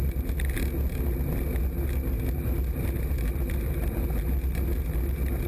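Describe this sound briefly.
Loud, steady wind and road rumble on a bicycle-mounted camera riding along a tarmac lane.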